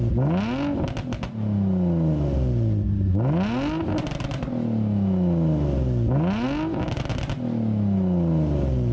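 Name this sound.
car exhaust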